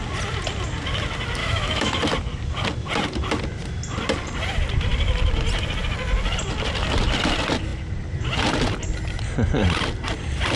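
Traxxas TRX-4 RC crawler on Traxx tracks crawling over rocks: a faint steady electric whine with scattered sharp clicks and knocks as the tracks and chassis bump against the stones. A man's voice comes in near the end.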